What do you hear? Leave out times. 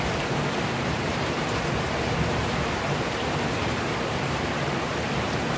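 Steady rain falling, an even hiss of drops.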